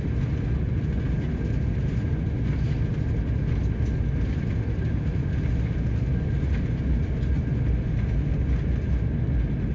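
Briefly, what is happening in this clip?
Steady jet-engine and airflow noise inside an airliner's passenger cabin: a loud deep rumble with a faint steady whine above it, unchanging throughout.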